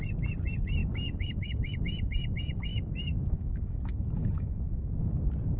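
Osprey giving a rapid series of short, repeated whistled chirps, about four a second, that stops about three seconds in, over a steady low rumble of wind on the microphone.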